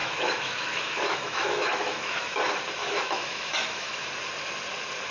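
Metal spoon stirring and scraping a simmering onion-and-spice masala around an aluminium pot, with a steady sizzle of frying underneath. It makes about six separate scraping strokes, spaced irregularly.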